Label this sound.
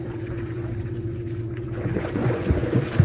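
splash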